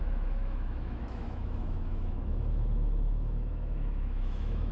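Motorhome engine and road noise while driving, heard from inside the cab: a steady low drone.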